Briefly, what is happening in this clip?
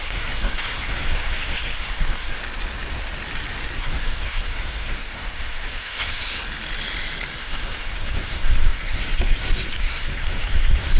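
Bratwurst sizzling in a lidded pot on a Trangia-type spirit stove, a steady frying hiss.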